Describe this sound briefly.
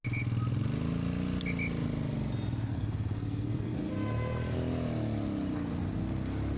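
Road traffic heard up close from a bicycle: the engines of nearby cars running and revving, over a steady rush of road noise.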